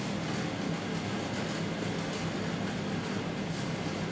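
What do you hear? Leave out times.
Steady low room hum, with faint, irregular scratchy strokes of a marker writing on a whiteboard.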